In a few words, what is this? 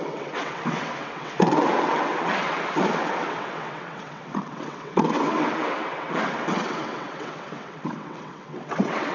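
tennis ball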